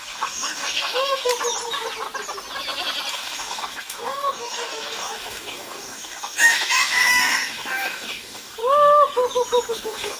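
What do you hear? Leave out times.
Farmyard fowl: chickens clucking and roosters crowing, a string of separate calls.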